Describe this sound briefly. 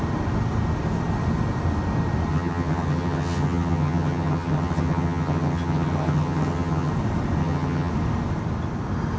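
Steady cabin noise of a Boeing 777-200ER airliner at cruise.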